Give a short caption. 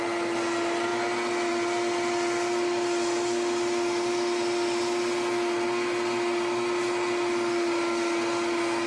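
Vacuum cleaner running steadily with a constant motor whine, its hose sucking dirt out of the inside of an HVAC evaporator coil box.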